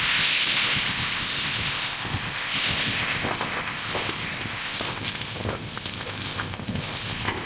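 Sausages sizzling on a hot grill plate over a wood fire, the sizzle swelling as they are turned near the start, with the burning wood giving a few sharp pops and crackles.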